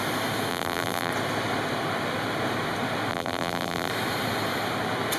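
Steady rush of breath blown through a narrow tube, inflating a balloon inside a glass bottle, held evenly for several seconds.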